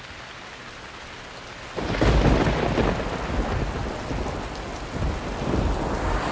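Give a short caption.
Steady rain hiss fading in.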